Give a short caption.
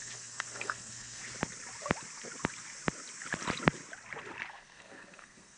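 Muffled water movement heard by a camera held underwater in a stream.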